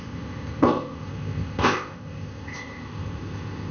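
Hamilton Beach countertop microwave being shut and started: a few sharp knocks as the door closes, a single short keypad beep nearly three seconds in, then the oven running steadily.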